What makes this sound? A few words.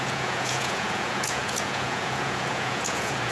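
paper folding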